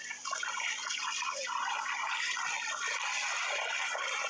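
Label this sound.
water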